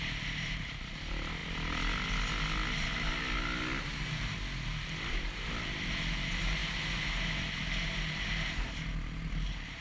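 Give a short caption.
Dirt bike engine revving up and down with the throttle as the bike is ridden hard around a motocross track, the pitch rising and falling through the gears.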